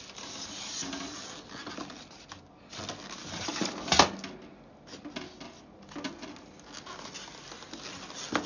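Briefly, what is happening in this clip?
Cardboard box and packing being handled and pulled apart while an electric oven is unboxed: irregular rustling, scraping and light knocks.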